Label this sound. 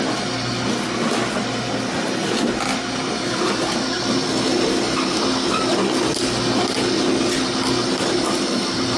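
juicer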